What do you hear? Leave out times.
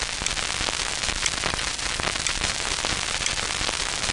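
Steady static hiss with fine crackle.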